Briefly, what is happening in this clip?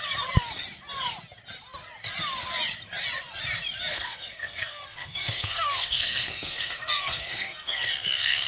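A large flock of Arctic terns calling in a feeding frenzy over the water: a dense, continuous chorus of high, overlapping calls.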